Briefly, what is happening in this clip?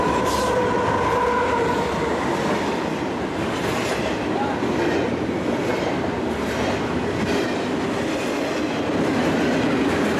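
BNSF freight train passing close at speed.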